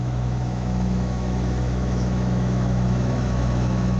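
Steady low mechanical hum, like a running engine or machine, growing slowly louder.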